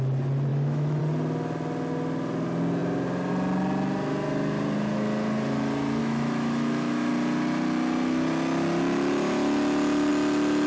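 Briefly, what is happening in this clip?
Freshly rebuilt Volvo Penta 5.7L GXi-J marine V8 revved by hand at the throttle.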